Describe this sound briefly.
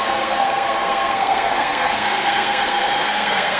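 Handheld hair dryer running steadily on a wet standard poodle puppy's coat: a constant rush of air with a steady whine.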